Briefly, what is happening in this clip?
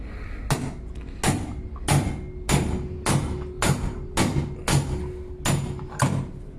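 Hammer blows on a steel plate laid over the rear end cover of a centrifugal water pump motor, tapping the cover down into the housing.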